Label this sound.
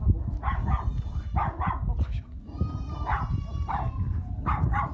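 dog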